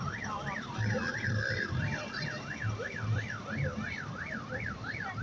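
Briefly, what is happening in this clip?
A fire engine siren sounds in a fast warble.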